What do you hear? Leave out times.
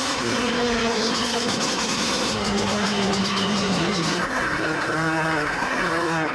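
Yamaha Banshee's twin-cylinder two-stroke engine under way, its pitch climbing and dropping several times with the throttle.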